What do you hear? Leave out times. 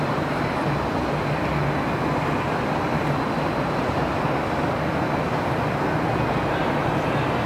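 Steady city din of traffic rising from far below a high-rise.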